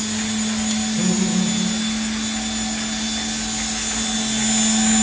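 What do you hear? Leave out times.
Electric dog nail grinder running with a steady motor hum and hiss while a dog's nails are ground down.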